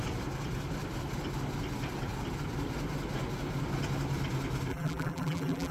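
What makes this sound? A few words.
engine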